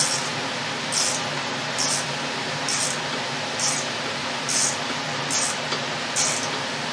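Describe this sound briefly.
A hanger bolt being turned into a wooden table leg with a wrench on a pair of locked nuts.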